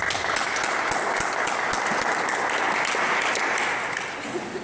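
A small audience applauding, starting suddenly and dying away over the last second or so.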